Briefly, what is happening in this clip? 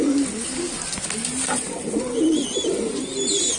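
A flock of domestic pigeons cooing continuously, many low, rolling calls overlapping one another.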